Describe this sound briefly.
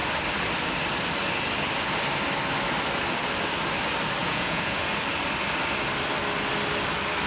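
Steady room noise: an even hiss with no distinct events, like a fan or air conditioning running.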